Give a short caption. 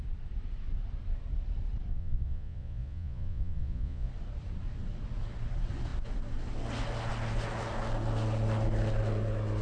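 Cessna 208B Grand Caravan's PT6A turboprop engine and propeller at takeoff power, accelerating down the runway and lifting off.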